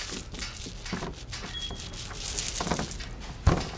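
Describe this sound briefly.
Paint roller spreading thick glue across a painted ceiling, a soft sticky crackling and rasping, broken by a few sharp knocks.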